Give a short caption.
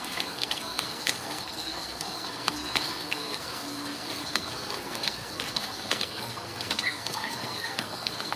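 Crickets chirping in a steady high trill.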